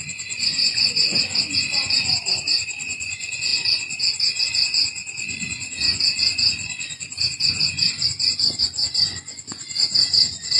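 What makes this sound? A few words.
cricket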